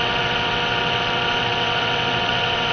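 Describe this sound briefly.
A small electric motor running with a steady, unchanging whir and hum.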